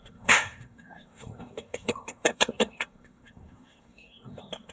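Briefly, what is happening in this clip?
Quick wet clicks and smacks of a baby macaque sucking and mouthing a person's fingers, coming in irregular clusters.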